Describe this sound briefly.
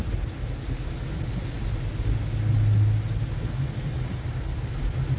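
Inside a moving car's cabin in heavy rain: a steady low road rumble with the hiss of rain and tyres on a wet road.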